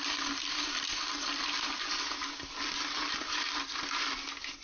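Small letter and number pieces rattling and clicking against one another as they are stirred and shaken inside a pitcher, a dense run of quick clicks.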